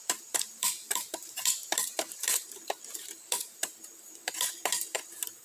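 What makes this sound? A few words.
knife on wood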